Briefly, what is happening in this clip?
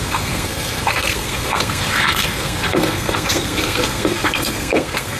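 A person chewing and biting cheese pizza crust.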